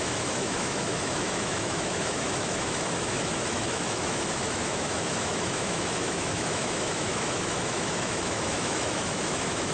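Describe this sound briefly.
Floodwater rushing across flat rock and pouring over a ledge in a small waterfall, the creek swollen and muddy after heavy rain. A loud, steady rush of water that never lets up.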